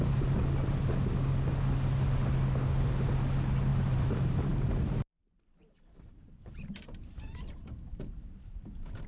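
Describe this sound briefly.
Boat running across open water: a steady low engine drone under heavy wind noise on the microphone.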